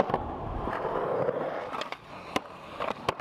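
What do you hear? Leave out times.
Skateboard wheels rolling on smooth concrete.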